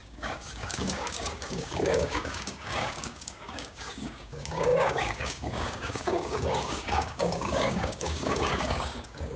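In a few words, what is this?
dog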